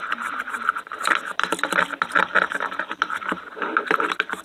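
Sticky, wet clicking and squishing of softened gum being kneaded by hand and worked around in water, in an irregular run of small clicks.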